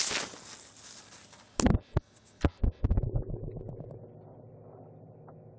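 Rubbing noise right on a phone's microphone as creamer is wiped off it, then several sharp knocks as the phone is handled and set down on the counter. A steady low hum follows.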